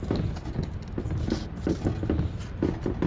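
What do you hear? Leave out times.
Bread dough being stretched and folded by hand in a stainless steel bowl: irregular soft slaps and knocks as the dough and bowl are handled on the table, over a steady low background rumble.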